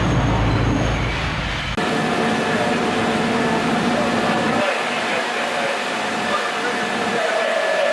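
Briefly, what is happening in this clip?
Steady street noise with a constant machine hum carrying two steady tones.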